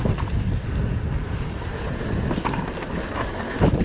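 Wind buffeting the microphone over the rumble and rattle of a downhill mountain bike rolling over a rough dirt track, with scattered small knocks and a short rising-and-falling sound near the end.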